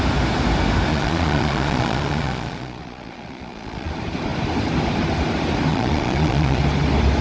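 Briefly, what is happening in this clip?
Road traffic passing on a highway overpass, swelling and fading in three waves, the later two with a deep engine drone. Underneath is a steady rush from foaming floodwater rapids.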